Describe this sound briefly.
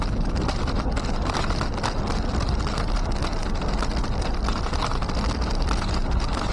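Steady, loud rumbling noise of riding along a paved trail, with many small clicks and rattles.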